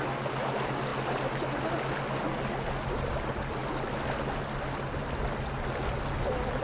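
Steady splashing and churning of shallow river water, stirred up by a hooked fish thrashing at the surface on a bottle-float line.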